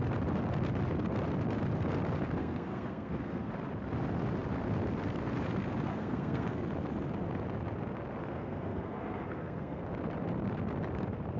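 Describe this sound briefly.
Wind rush buffeting the microphone over the steady tyre and road noise of a car driving along a highway.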